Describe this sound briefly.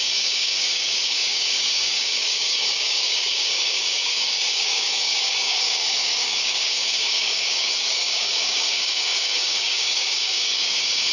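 A loud, steady high hiss with no change all through. Underneath it.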